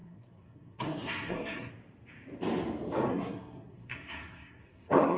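Pool shot on a Brunswick table: four sharp knocks, each with a short rattling tail, from the cue striking the ball and balls hitting each other and the cushions. The loudest knock comes near the end.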